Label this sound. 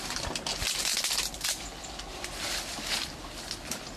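twigs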